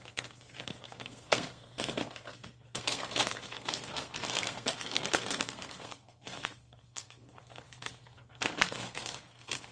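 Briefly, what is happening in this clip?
Wrapping paper rustling and crinkling as a present is folded and wrapped, in stretches that come and go, with sharp snaps now and then.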